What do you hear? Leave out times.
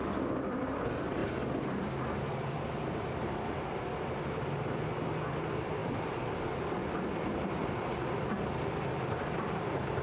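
Tram running along its tracks, heard from inside at the front.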